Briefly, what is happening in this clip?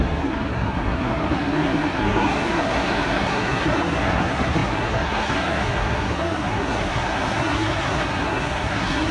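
Freight cars of a work train rolling past, steel wheels on rail with a held squeal for most of the time.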